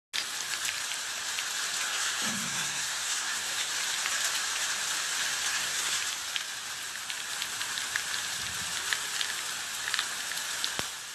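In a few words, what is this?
ashfall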